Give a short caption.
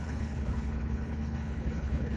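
Steady low drone of a ro-ro car ferry's engines while the ship is under way at sea, with a faint higher hum.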